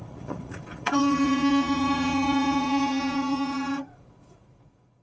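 A vehicle horn sounds one long steady blast of about three seconds, starting about half a second in, over road and engine noise. The horn cuts off sharply and the road noise fades away.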